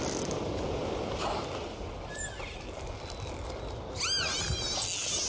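Dolphins whistling underwater: a few short rising-and-falling whistles, the loudest a burst of arching whistles about three and a half seconds in, followed by a warbling high chatter, over a steady underwater noise.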